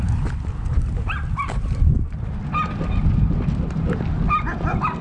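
Birds giving short honking calls, several times in little clusters, over a steady low rumble of wind and movement noise on a dog-mounted camera.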